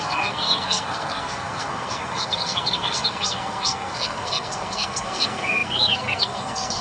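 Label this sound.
birds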